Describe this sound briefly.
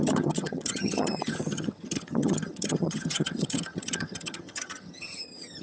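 Socket ratchet wrench clicking in quick runs, with metal tool clinks, as bolts on a tractor's front mounting bracket are turned.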